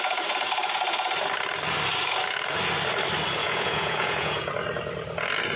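Small bare diesel engine turning on its starter motor with starting fluid sprayed into the intake, then catching and running roughly with a rattle. Rapid even pulsing at first gives way about one and a half seconds in to a steadier, deeper running sound.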